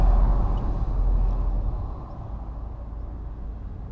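Low rumble of a passing motor vehicle, fading away over the first two seconds and leaving a faint steady hum.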